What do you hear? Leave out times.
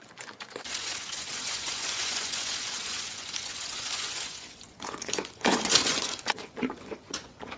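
Close-up crunching bites and chewing of a crisp red food, in crackly irregular bursts.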